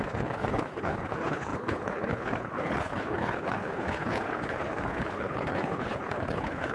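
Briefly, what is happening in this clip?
Steady rushing road and wind noise from a moving car, with wind buffeting the microphone.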